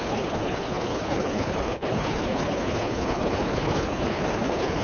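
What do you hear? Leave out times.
Fast mountain creek and waterfall rushing through a rocky gorge.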